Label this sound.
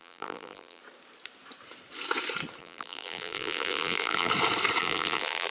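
pouring rice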